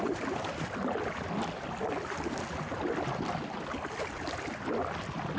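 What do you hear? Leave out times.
Kayak paddling: a double-bladed paddle dipping and pulling through calm water in repeated strokes, with splashing and dripping off the blades.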